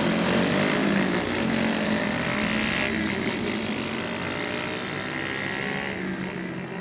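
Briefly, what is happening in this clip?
Several custom Honda Monkey minibikes with aftermarket exhausts pulling away together, their small single-cylinder four-stroke engines rising in pitch as they accelerate. The sound fades as the bikes ride off.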